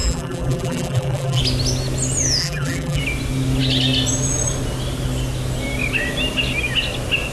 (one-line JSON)
{"title": "Schluchsee, Deutschland - forrest", "date": "2022-05-28 18:27:00", "description": "early evening end of may at the edge of the forest, before sunset; birds, distant saw, distant traffic. sennheiser ambeo headset", "latitude": "47.84", "longitude": "8.15", "altitude": "1137", "timezone": "Europe/Berlin"}